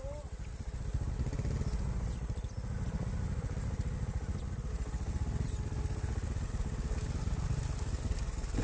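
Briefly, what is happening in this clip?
Trials motorcycle engine running at low revs on a steep, rough downhill trail, with knocks and rattles of the bike over roots and rocks.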